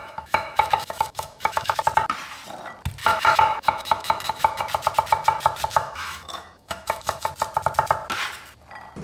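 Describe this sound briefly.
A run of kitchen prep sounds: a knife chopping quickly on a wooden board, stirring in a bowl and utensils knocking.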